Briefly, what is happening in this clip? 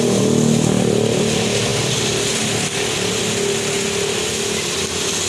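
Steady rain falling on a wet street.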